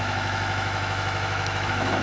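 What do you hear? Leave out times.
New Holland 785 skid steer's engine running steadily.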